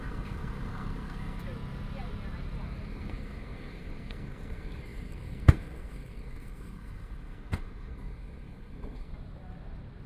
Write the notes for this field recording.
Outside the fishing port, Late night fishing port street, Traffic sound, Seafood Restaurant Vendor, Binaural recordings, Sony PCM D100+ Soundman OKM II